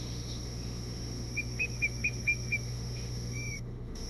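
A bird calling in a quick series of six short whistled notes, about four a second, over a steady high-pitched whine and a low hum. The sound cuts out briefly near the end.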